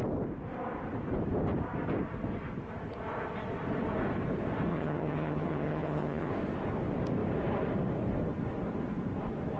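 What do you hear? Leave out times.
Wind buffeting the camera microphone.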